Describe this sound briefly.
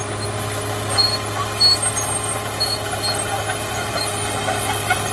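Cat D6R XL bulldozer's diesel engine running steadily under work.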